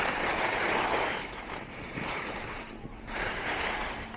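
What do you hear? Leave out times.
Skis swishing and scraping over groomed, packed snow while skiing downhill, rising and falling in several swells, with wind noise on the microphone.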